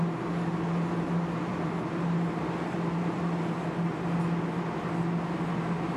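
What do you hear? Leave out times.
Steady electric hum with an even whirring noise from a claw machine as its claw is worked.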